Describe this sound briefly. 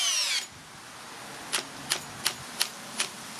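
Makita XGT 40V cordless drill driving a long stainless batten screw in drill mode. Its motor whine falls in pitch as it slows under the load.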